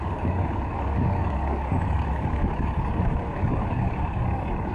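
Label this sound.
fire engine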